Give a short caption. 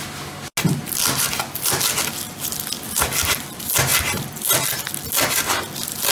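Kitchen knife chopping fresh parsley on a wooden cutting board.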